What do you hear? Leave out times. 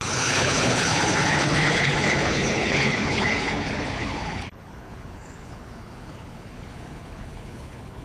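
Outdoor city background noise: a steady low rumble of road traffic.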